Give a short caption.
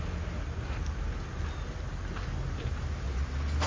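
Humvee on the move: a steady low rumble from the diesel engine and drivetrain, with road noise and a few sharp knocks and rattles.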